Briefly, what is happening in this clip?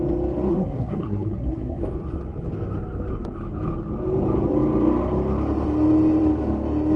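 Ford Mustang's engine heard from inside the cabin, revving hard and easing off again and again through an autocross run.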